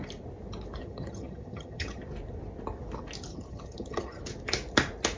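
Close-miked chewing of a soft, bready pretzel: faint at first, then a run of sharp wet mouth clicks about three a second near the end.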